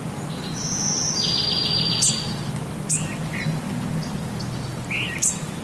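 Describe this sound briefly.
Background track of birdsong.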